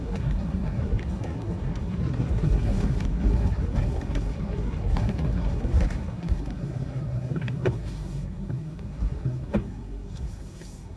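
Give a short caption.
A car driving: steady engine and road rumble, the engine's pitch rising and falling as the speed changes, with a few short knocks and rattles along the way.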